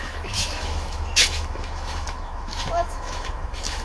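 Soft footsteps and the rustle of leafy garden plants being pushed through, as a few short scuffs over a low, steady rumble.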